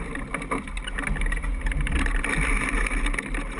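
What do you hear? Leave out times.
Wind buffeting the microphone with a heavy low rumble, over water rushing and splashing along a sailboat's hull as it sails hard in strong, gusty wind.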